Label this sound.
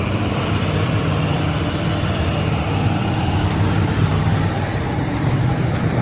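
excavator engine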